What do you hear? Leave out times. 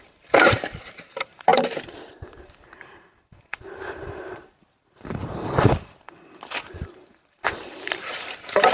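Footsteps through dry brush and leaf litter.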